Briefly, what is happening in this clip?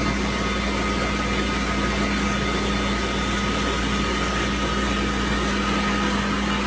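N scale model train running on its track: a steady low mechanical hum with a faint hiss, even in level.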